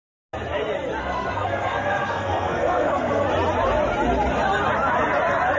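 Crowd chatter: many overlapping voices talking at once in a tightly packed group, cutting in suddenly about half a second in.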